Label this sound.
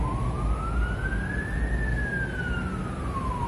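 siren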